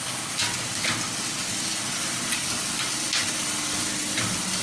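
Coffee roaster's cooling tray running: its electric motor hums steadily as the stirring arm sweeps freshly roasted beans around the stainless steel tray with a dry rustle. A few sharp clicks are scattered through it.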